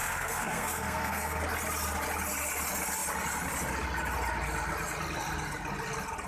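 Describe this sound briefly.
Massey Ferguson 260's three-cylinder diesel engine labouring under heavy load as the tractor strains to drag a brick-laden trailer through soft sand.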